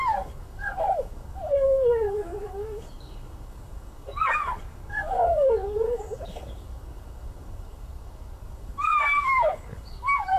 This is her dog, Bingo. It's an old american staff dog. If you think it's a chihuahua or a small poodle, this could be normal !
Bingo is alone in his kennel. The beginning is quite soundless.
0:13 mn - If you think this is a frog, you're wrong. Bingo was thinking to be alone and it's simply belching !!
1:55 - All this is too long, and Bingo begins to cry and to bark all this infinite sadness.
Bingo in definitive is a quite strange dog ;-)